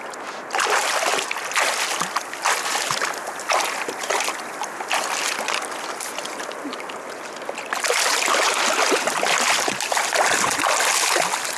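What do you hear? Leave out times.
A hooked barracouta thrashing at the surface beside a kayak, shaking a small blue cod on the same rig and throwing water in repeated sharp splashes.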